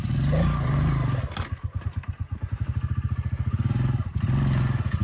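Honda CRF125 dirt bike's single-cylinder four-stroke engine running at low revs and blipped up several times. Around the middle it slows so that its separate firing pulses come through, and it picks up again near the end.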